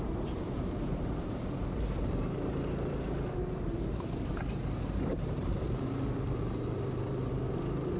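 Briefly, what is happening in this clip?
Go-kart's small engine running at low speed as the kart rolls out.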